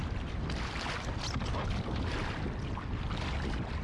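Wind buffeting the microphone in a steady low rumble, over water splashing against a kayak's hull.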